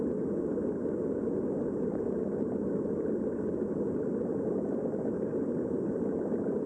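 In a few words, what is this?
underwater noise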